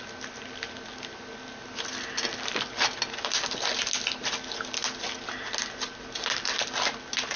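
Thick clear slime with small beads mixed in, being stretched, folded and squeezed by hand: a rapid run of sticky clicks and crackles that starts about one and a half seconds in, with only faint clicks before that over a faint steady hum.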